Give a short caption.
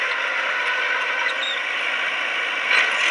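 Crawler bulldozer working: a steady mechanical drone with the squealing and clicking of its steel tracks and running gear, and a few louder clanks.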